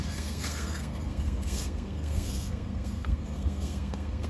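Sheet of A4 paper rustling and rubbing as hands press and crease its folds on a tabletop, with a few faint clicks of the paper, over a steady low hum.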